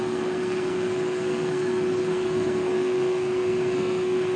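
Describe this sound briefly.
Steady drone inside the cab of a Fendt Rogator 932 high-clearance applicator on the move: an unchanging hum with one constant tone over a bed of noise.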